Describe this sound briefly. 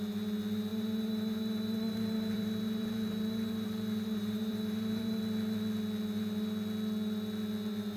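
Small quadcopter's electric motors and propellers whining steadily, recorded by a camera mounted on the quadcopter itself.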